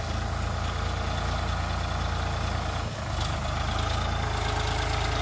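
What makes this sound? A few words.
tractor engine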